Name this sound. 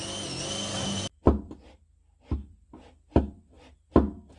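drill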